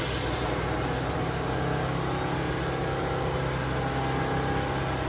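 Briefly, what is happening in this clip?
Plasser & Theurer 09-32 CSM track tamping machine running under test.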